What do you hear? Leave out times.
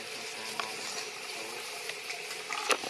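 Steady hum of forest insects, with a few sharp clicks and crackles scattered through it.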